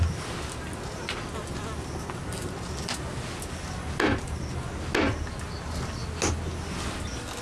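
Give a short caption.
A heavy knife chopping pieces of goonch catfish on a wooden log block.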